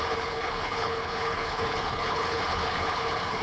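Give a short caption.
Onboard sound of a Honda NC750S DCT parallel-twin motorcycle under way: a steady engine drone under wind noise.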